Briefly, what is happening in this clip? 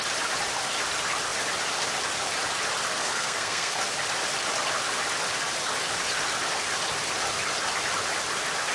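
Heavy rain falling steadily, a dense even hiss of drops on surfaces.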